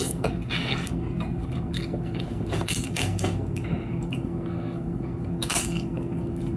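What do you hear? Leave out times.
Snow crab leg shells cracking as they are broken open, with chewing between.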